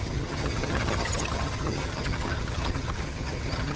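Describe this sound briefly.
Mountain bike descending a dirt trail: steady wind buffeting the action-camera microphone, with the tyres rolling and rattling over the ground.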